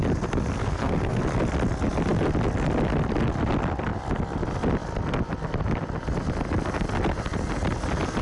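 Small motorcycle engine running steadily under throttle as the bike is held up in a wheelie, mixed with heavy wind buffeting on the microphone.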